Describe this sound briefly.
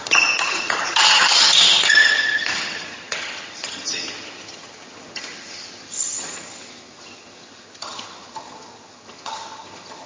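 Table tennis ball being struck by paddles and bouncing on the table in quick rallies: rapid sharp pings, in two dense bursts early and late, with scattered single bounces between.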